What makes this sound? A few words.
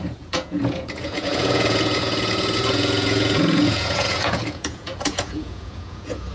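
sewing machine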